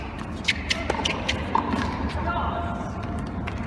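Tennis rally in play: a quick run of sharp hits, racket on ball and ball on court, about a second in, with short squeaks and echo from the indoor arena.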